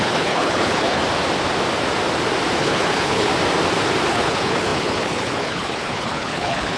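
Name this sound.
stream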